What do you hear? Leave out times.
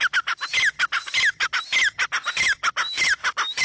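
Grey francolin calling: a loud, rapid, unbroken series of harsh repeated notes, each with a falling whistle.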